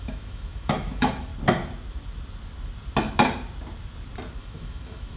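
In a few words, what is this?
taps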